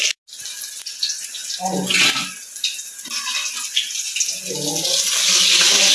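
Water running from a tap, with a steady hiss that cuts out abruptly about half a second in, then comes back softer and builds up again toward the end. Faint voices come through briefly twice.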